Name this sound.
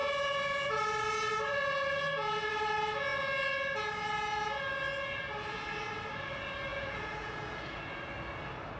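siren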